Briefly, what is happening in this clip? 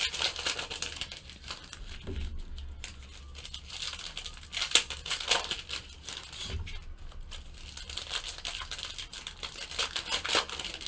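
Plastic trading-card pack wrappers crinkling and tearing in repeated bursts as packs are opened and the cards are handled.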